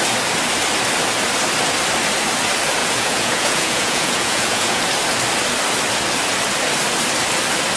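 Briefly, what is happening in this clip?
Steady rain falling, a dense even hiss that holds at one level throughout.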